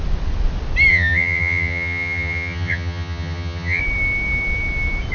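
Red kite calling: two long, high whistles, each opening with a quick upward hook, held at a level pitch for about a second and a half, then dropping at the end. A steady hiss lies underneath.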